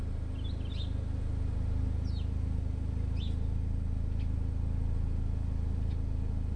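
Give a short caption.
Car engine running with a steady low drone.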